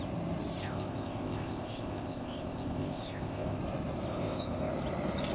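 Isobutane backpacking stove burning with a steady low roar, with faint, brief bird chirps now and then.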